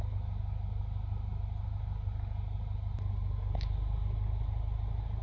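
Cessna 172's engine and propeller running at low taxi power: a steady low drone heard inside the cabin. Two brief clicks stand out a little past the middle.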